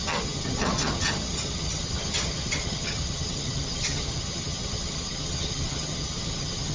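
Steady background hiss of recording noise, with a few faint light clicks and ticks in the first half.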